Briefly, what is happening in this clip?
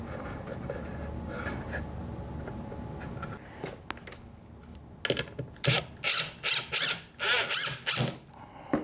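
Cedar boards and a bar clamp handled on a wooden workbench as a birdhouse box is fitted together.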